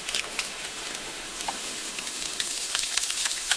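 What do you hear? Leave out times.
Melting glacier ice heard through contact microphones buried in it.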